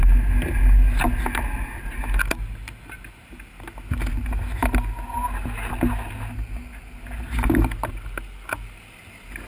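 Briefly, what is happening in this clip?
Wind and road vibration on a moving camera mount: a loud low rumble with many knocks and rattles.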